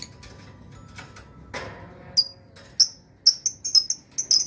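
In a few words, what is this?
lovebird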